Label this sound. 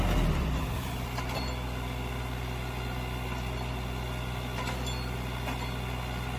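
excavator engine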